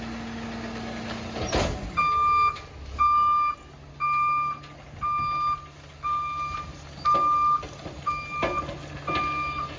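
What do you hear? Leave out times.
Peterbilt rear-loader garbage truck backing up.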